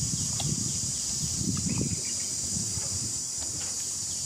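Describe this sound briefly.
Steady, high-pitched drone of insects, with a low rumble that comes and goes underneath.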